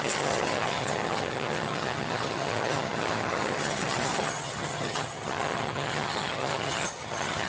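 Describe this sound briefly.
Intermodal flatcars loaded with highway trailers rolling past.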